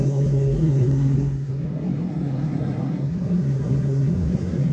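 Bass boat outboard motor running at a steady speed, an even engine drone with a low rumble.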